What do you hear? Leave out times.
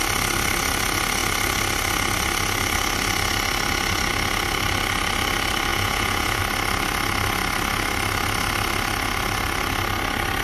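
Xiaomi Mi Portable Electric Air Pump's small compressor running steadily while it inflates a car tyre at about 2 bar.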